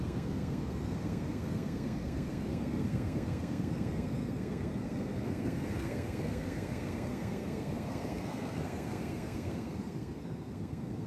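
Ocean surf breaking offshore and foam washing up onto the sand, a steady rushing noise.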